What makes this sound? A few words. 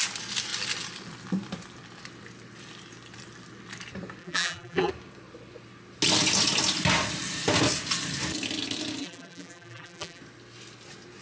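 sink tap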